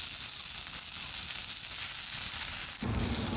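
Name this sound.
frying pan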